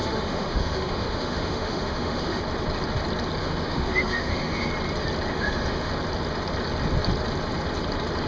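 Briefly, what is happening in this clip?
Water pouring steadily from a fish-transport truck's tank down a stainless-steel chute into a trough, over a steady low rumble from the idling truck.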